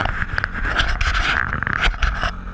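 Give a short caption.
Small boat's motor running steadily under way.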